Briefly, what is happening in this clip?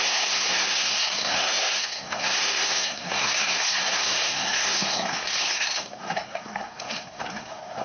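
Dried beans rattling and tumbling inside the plastic drum of a Bruder Scania R-Series toy cement mixer as the drum is turned by hand, spilling out down the chute as pretend concrete.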